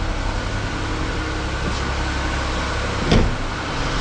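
2021 Ford Escape running with a steady low hum, a sharp thump about three seconds in, and a short, pitched, horn-like beep at the very end.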